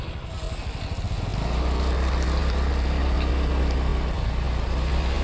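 Motorcycle engine picking up about one and a half seconds in, then running steadily as the bike rides along a wet road.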